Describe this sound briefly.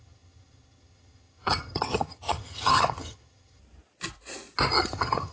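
Small toy feed pans knocking and clattering against each other as they are picked up and stacked, in three short bursts.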